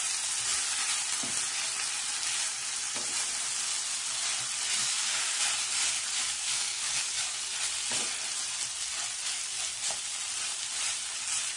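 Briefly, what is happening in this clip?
Shredded potato frying in a nonstick pan, stirred with a wooden spatula.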